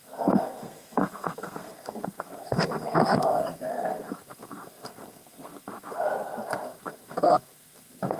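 Close fumbling and handling noise near the microphone while a throttle cable is worked on: about five sharp knocks and clicks spread through, among rubbing and heavy breathing.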